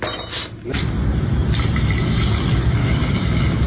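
Water poured from a mug into a concrete tank, splashing and trickling steadily from about a second in, over a low rumble.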